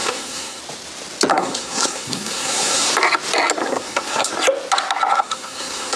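Irregular clicks, knocks and scraping of wood and metal as wooden accordion reed blocks are handled and worked on with hand tools.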